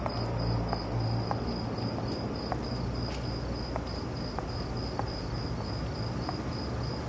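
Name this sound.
cricket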